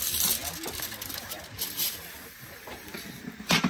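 A single sharp clunk near the end as the lid of a Weber barbecue is shut over a foil tray; before it, only faint background with low voices.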